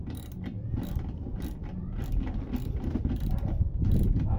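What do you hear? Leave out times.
Socket ratchet wrench clicking in a steady run of short strokes as a wheel nut is tightened.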